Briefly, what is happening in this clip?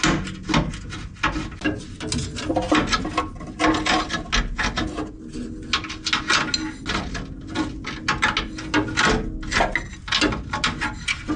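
Metal oil cooler hard line being worked by hand against its fitting on a radiator, as it is angled to line up for threading in: a long run of irregular light clicks, taps and scrapes.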